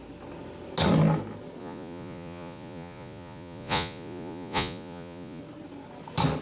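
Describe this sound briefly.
Two Metal Fight Beyblades, Thermal Pisces and Lightning L-Drago, spinning in a plastic stadium, their metal wheels clashing in about eight sharp clacks at uneven intervals.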